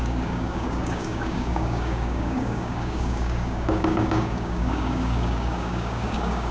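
Egg curry gravy simmering in a pan over a steady low hum, with a ladle knocking against the pan four or five times just after three and a half seconds in.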